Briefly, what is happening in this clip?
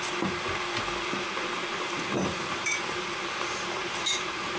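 Gloved hands kneading minced meat in a stainless steel bowl.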